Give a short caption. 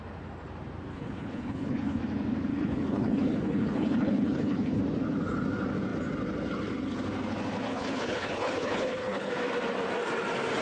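Two GM class diesel-electric locomotives with EMD 567 two-stroke engines running light, their engine sound building as they approach and pass, with a wavering whine over the engine note.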